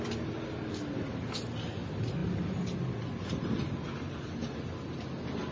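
Steady hum of street traffic and vehicle engines, with the footsteps of someone walking, heard as light clicks about every half second.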